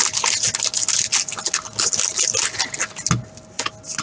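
Wax-paper wrapper of a 1985 Topps hockey wax pack and its plastic sleeve crinkling in the hands as the pack is unwrapped: a quick, uneven run of small dry crackles, with a soft thump a little past three seconds.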